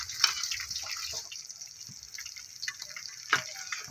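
Hot oil sizzling steadily around rava-coated Indian mackerel (bangda) shallow-frying in a pan, with scattered crackles and a sharper pop about three and a half seconds in.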